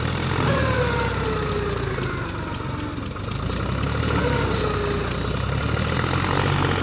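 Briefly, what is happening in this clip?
Mahindra 265 tractor's three-cylinder diesel engine running under load as it tries to pull a trolley with a full water tank out of mud, the tractor's wheels bogged down.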